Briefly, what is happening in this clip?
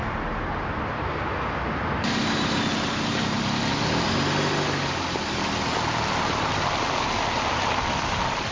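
Steady rushing and splashing of a fountain as a car drives up and stops beside it.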